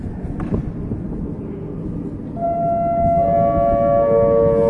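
Metro train arriving, its electric traction drive whining in several held tones that come in one after another, each lower than the last as it brakes, over a steady rumble that grows louder about two and a half seconds in.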